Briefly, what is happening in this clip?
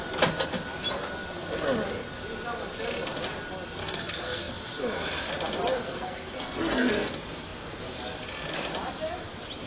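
Gym leg-exercise machine in use.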